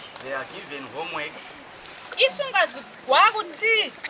Damba Primary School, Binga, Zimbabwe - English, ChiTonga and water for the spirits...
…we are witnessing an award ceremony at Damba Primary School, a village in the bushland near Manjolo… ...the head mistress of the school speaks about the teaching, and especially on the all over use of the English language in all subject, except for ChiTonga… during her speech a women from the village begins walking around splashing water on the ground… (later I learn that this is a ritual appeasing the ancestral spirits…)
November 2012